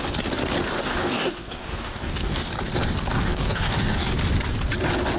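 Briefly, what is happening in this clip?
E-mountain bike riding down a wet, muddy, eroded trail: tyres churning through mud and water and the bike rattling and knocking over bumps, with heavy wind rumble on the microphone.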